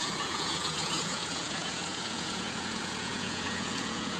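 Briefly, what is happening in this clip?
Cars and a van driving slowly along a muddy dirt road.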